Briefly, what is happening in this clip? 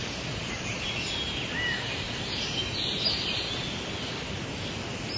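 Outdoor natural ambience.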